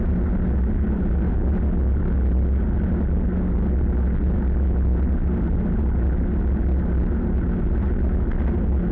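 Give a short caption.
Loud, steady rumble of wind buffeting the microphone of a camera on a moving bicycle, with road noise beneath it and no breaks.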